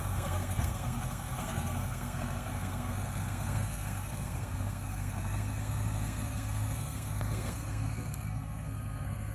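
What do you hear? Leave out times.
A steady, even engine hum at constant speed, low in pitch.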